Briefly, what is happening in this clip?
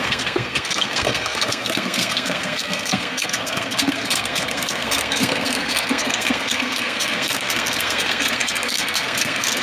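OO-gauge model trains running on the layout track: a steady electric motor whirr with a rapid run of small clicks from the wheels on the rails.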